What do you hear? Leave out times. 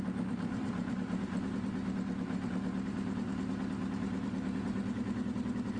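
Suzuki GS550 air-cooled inline-four idling steadily while its idle mixture is tuned. The cylinder under test is running rich, which the owner reads from a way-too-yellow Colortune flame.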